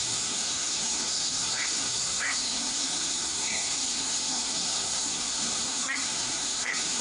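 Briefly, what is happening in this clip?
Australian wood ducks calling.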